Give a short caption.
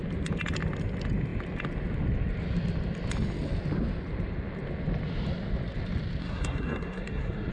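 Skateboard wheels rolling over rough asphalt: a steady low rumble with wind on the microphone and scattered sharp clicks from cracks and grit in the road.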